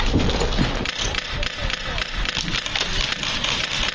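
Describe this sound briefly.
Airsoft guns firing.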